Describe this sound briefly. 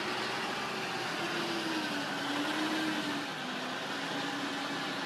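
Caterpillar 3406B inline-six diesel of a 1991 Volvo Autocar dump truck running.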